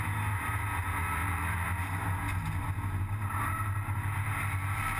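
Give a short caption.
Abarth 500 Assetto Corse race car's turbocharged 1.4-litre four-cylinder engine running hard at racing speed, heard loud and steady from inside the stripped cabin, with a few brief dips in level.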